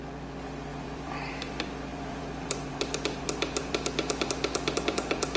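Rapid run of small, sharp clicks, about eight a second for roughly three seconds, from the lathe's servo motor controller as its speed setting is raised. A steady low electrical hum runs underneath.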